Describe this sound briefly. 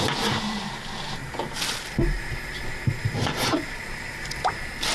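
Knife halving baby potatoes on a chopping board: irregular sharp knocks as the blade goes through and strikes the board.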